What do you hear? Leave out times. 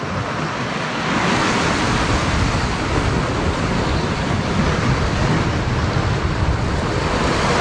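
Sea surf breaking and washing over rocks, with wind on the microphone.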